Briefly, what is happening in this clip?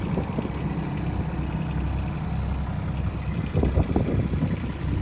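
Bobcat E10 mini excavator's small three-cylinder diesel engine idling steadily.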